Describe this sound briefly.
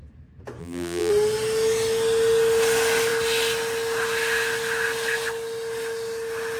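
Scattered light clicks and knocks of metal tools being handled.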